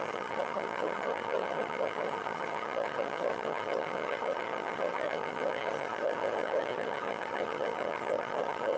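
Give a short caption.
Hankyu 9300-series electric train running at speed, heard from inside the train.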